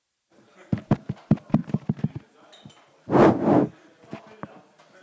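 Handling noise on a live microphone just switched on: a quick run of about ten knocks, then a loud rustle or rub on the capsule, then a few faint clicks.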